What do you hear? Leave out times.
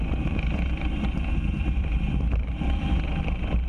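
Wind buffeting and rushing over a camera on a Cessna 150E's main landing gear leg, with the plane's engine droning underneath, on final approach.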